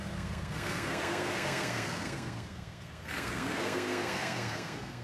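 Harley-Davidson Road King's V-twin engine revved twice by hand, each rev climbing in pitch and dropping back toward idle.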